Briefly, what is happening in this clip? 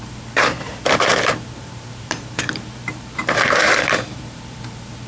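Vanilla wafer cookies being handled: picked from a plastic bowl and set into a glass baking dish. Scattered light clicks and short crisp rustles, about half a dozen, with quiet between.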